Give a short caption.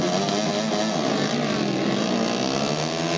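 Small-displacement motorcycle engines revving hard as the bikes accelerate in a drag race, their pitch climbing in repeated rising sweeps as they run through the gears.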